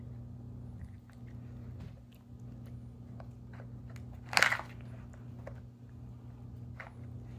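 Saluki nosing the plastic sliding lids of a puzzle feeder and crunching the treats it finds: scattered small clicks and crunches, with one louder crunch about four and a half seconds in.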